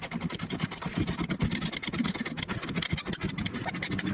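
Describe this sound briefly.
Socket ratchet clicking rapidly and steadily as a nut is run down on the truck's suspension.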